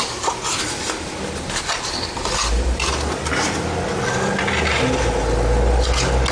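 Black cardstock being handled, bent and laid onto a card: soft paper rustling with scattered light clicks and taps. A low rumble builds from about two seconds in.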